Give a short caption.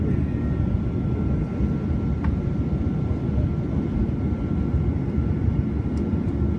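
Boeing 737-800's CFM56 turbofan engines at high thrust, heard inside the cabin during the takeoff roll: a steady deep roar with a thin steady whine above it.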